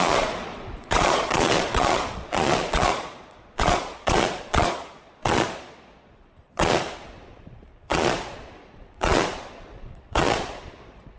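Handgun firing about fourteen single shots, each sharp crack trailing off briefly. The shots come quickly at first, about two a second, then slow to one every second or so, the last coming about ten and a half seconds in.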